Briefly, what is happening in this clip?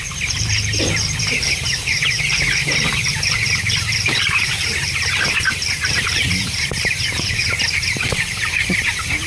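A flock of 16-day-old broiler chickens calling together: a dense, steady chatter of peeps and clucks.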